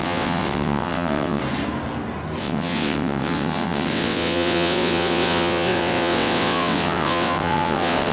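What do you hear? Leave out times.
Many compact cars' engines revving at once, their pitches rising and falling over one another in a loud, continuous din.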